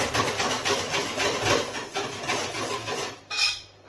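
Whisk scraping rapidly around a stainless steel bowl in quick, even strokes, beating hot milk into egg yolks to temper them for pastry cream; the strokes stop near the end.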